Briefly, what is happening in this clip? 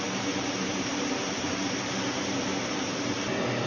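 Steady drone of the LC-130H's four Allison T56 turboprop engines and propellers, heard from inside the aircraft, with several fixed humming tones. The tone of the drone shifts abruptly several times.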